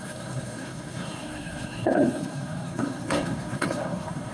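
A metal ladle stirring watery chicken curry in an aluminium pressure cooker: a slosh about two seconds in, then a few sharp clinks of the ladle against the pot.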